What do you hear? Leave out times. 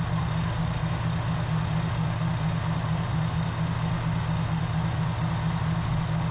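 Diesel railcar engine idling with a steady low hum.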